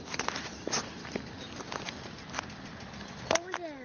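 Low, quiet background with a few faint, scattered clicks and ticks, then a man's short "oh, yeah" near the end.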